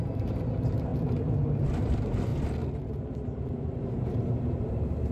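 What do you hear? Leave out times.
City bus heard from inside the passenger cabin.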